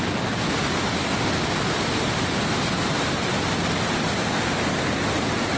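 Waterfall: white water rushing steadily down and over rocks, a loud, even rush of water.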